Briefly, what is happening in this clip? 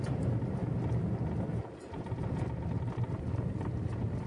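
Vehicle driving on a gravel road, heard from inside the cabin.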